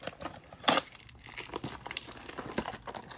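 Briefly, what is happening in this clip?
Cellophane shrink wrap crinkling and tearing as it is stripped off a Topps Chrome blaster box, in a run of short crackles with a couple of sharper rips.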